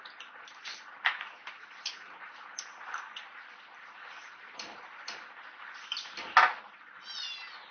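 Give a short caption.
Metal spoons clicking and scraping in plastic ice-cream tubs as two people eat, in a scatter of short sharp clicks.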